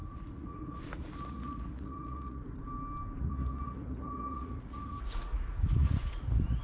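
A vehicle's reversing alarm beeping in an even rhythm, about three beeps every two seconds, over a low steady engine hum. The hum stops about five seconds in, and a few heavy low thumps follow near the end.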